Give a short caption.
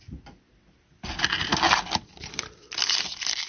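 Foil wrapper of a trading card pack being torn open and crinkled.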